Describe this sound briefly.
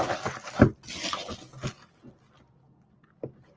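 Plastic shrink wrap being torn and crinkled off a sealed cardboard trading-card box, in irregular crackling bursts, with the box being handled and opened.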